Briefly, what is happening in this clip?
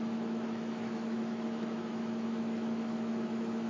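Steady electric hum, one unchanging low tone with a few fainter overtones over a light hiss.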